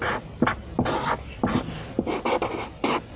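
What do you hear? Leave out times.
A pen scratching on paper in short, irregular strokes as something is written out by hand.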